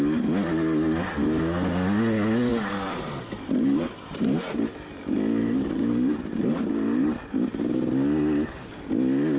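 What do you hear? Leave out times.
Dirt bike engine under way, its pitch rising and falling again and again as the throttle is opened and closed, with a few short dips where it is backed off.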